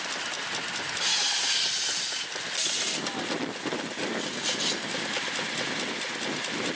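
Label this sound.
steam machinery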